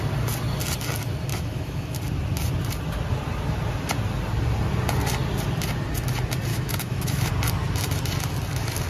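Stick-welding arc from a Classic ZX7-200CL inverter welder burning a covered electrode on steel: a steady crackling sizzle with frequent sharp pops over a low hum.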